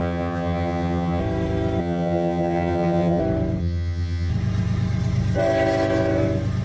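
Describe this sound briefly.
Canadian National diesel locomotive's air horn sounding its multi-note chord for a grade crossing.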